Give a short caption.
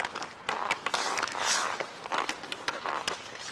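Hockey skates scraping and carving across the ice while a stick clicks against the puck and the ice in quick stickhandling.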